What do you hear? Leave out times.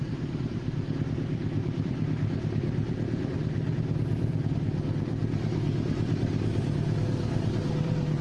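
Diesel locomotive hauling a train of tank cars, approaching: a steady deep engine rumble growing louder as it nears.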